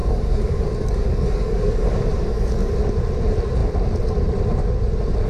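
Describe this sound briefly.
Steady rush of wind buffeting a bicycle-mounted GoPro at race speed, with the rumble of tyres on the road underneath.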